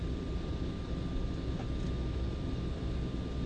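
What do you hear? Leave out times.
Cabin noise of an Embraer 190 taxiing: its General Electric CF34 turbofans at idle give a steady low rumble with a thin steady whine, heard from inside the cabin.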